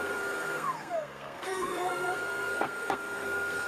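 Random orbital sander with dust extraction, sanding car-door primer with P500 paper: a steady high whine over extraction hiss. The sander winds down about a second in, spins back up and runs steadily, then winds down again at the end. Two sharp clicks come about three-quarters of the way through.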